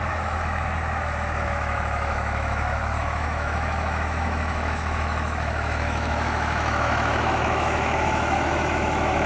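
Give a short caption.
Ford farm tractor's diesel engine running steadily under load as it pulls a spring-tine cultivator through dry soil.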